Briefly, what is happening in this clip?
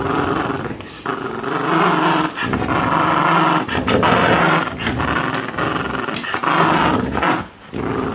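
Dogs growling in play while tugging on a plush toy, a rough, continuous growl in long bouts with short breaks.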